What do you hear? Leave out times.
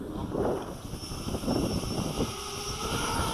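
Wind buffeting the microphone.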